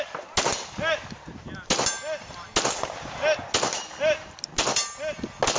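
Pistol shots at a steady pace, seven in all at about one a second. Each shot is answered a fraction of a second later by the short ring of a hit steel target downrange.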